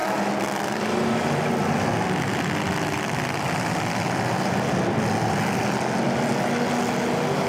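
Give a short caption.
Several demolition derby cars' engines running hard and revving, their pitches rising and falling over one another with no break.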